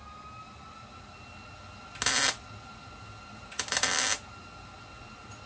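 MIG welder laying two short tack welds, each a burst of hiss under a second long, about two and three and a half seconds in; the second is the longer.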